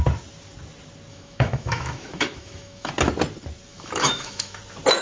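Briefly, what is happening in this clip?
Metal plumbing tools and copper pipe fittings being handled and set down on a wooden board: a dozen or so separate knocks and clinks.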